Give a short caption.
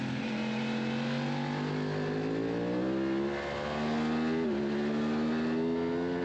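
Yamaha R1 superbike's inline-four engine at track speed, heard from on the bike: its pitch falls as the throttle rolls off and climbs again under power, with several sudden jumps in pitch from gear changes, over steady wind rush.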